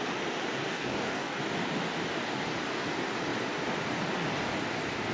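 Ocean surf breaking and washing toward the shore, a steady rushing noise.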